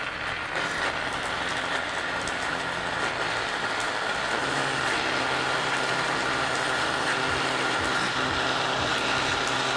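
Electric countertop blender running steadily, puréeing ginger, onion and garlic with a little water into a paste. Scattered sharp pops of mustard seeds crackling in hot oil.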